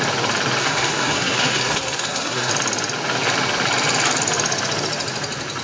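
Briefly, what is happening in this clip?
Milling machine cutting a slot into a metal angle block with a small slot drill: the spindle motor hums steadily under the chattering of the cutter in the metal, with a few sharp chip ticks.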